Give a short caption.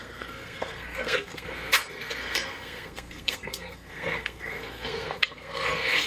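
Close-miked eating of cheesy stuffed deep-dish pizza: wet chewing, lip smacks and mouth clicks, in irregular bursts.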